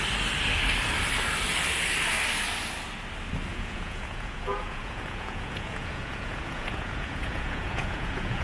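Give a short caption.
A vehicle passing on a rain-wet street.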